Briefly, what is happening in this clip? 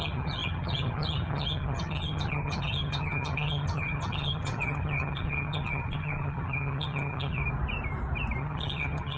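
Backyard songbird singing.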